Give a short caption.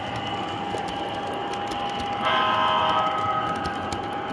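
O-scale three-rail model passenger train, an Atlas F40PH diesel with silver passenger cars, rolling past: metal wheels tick quickly and unevenly over the track under a steady tone.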